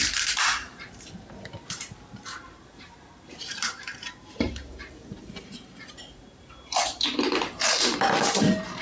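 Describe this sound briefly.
Crisp pani puri shells cracked open with the fingers and eaten: irregular cracks and crunches with chewing, and now and then a clink of steel bowls and spoons.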